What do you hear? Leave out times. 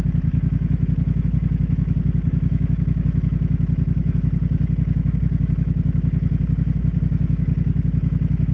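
Honda Transalp XL750's parallel-twin engine running under way on a trail ride.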